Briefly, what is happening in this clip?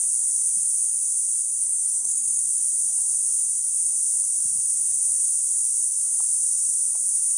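Cicadas singing in chorus: one steady, high-pitched buzz that holds at an even level.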